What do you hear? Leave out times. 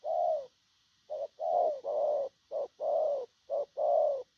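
Spotted dove cooing in the 'gù lèo' style: a long run of short, low coo notes, some paired close together. A few notes come first.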